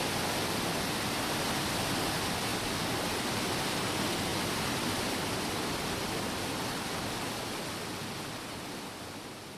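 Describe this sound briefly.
Water pouring over the gates of a stepped stone canal lock and rushing down the chamber: a loud, steady rush of falling water.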